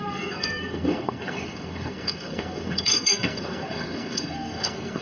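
Metal spoon clinking against a ceramic bowl and plate while serving curry: a quick cluster of sharp clinks about three seconds in, then a couple of lighter taps near the end.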